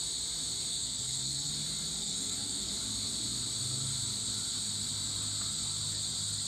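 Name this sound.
insects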